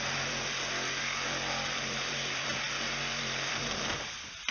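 Handheld power tool running and cutting into the sheet-metal body of a Jeep Cherokee XJ. It winds down and stops about four seconds in, followed by a sharp metal clank near the end.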